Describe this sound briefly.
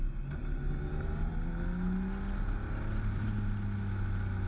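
Motorcycle engine heard from an onboard camera, its revs rising and falling several times as the throttle opens and closes, over a steady low rumble of wind on the microphone.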